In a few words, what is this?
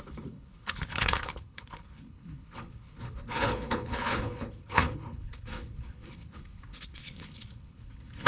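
hammer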